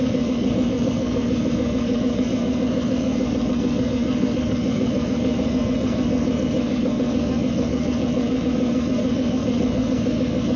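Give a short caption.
2021 Ford F-150's 5.0-litre V8 idling steadily through an exhaust with the muffler deleted, an even pulsing exhaust note that holds at one pitch with no revs.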